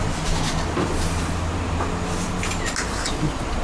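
Small clicks and taps of a metal spoon on a steel bowl as curry-potato filling is scooped. One sharper click comes about three seconds in, over a low steady hum.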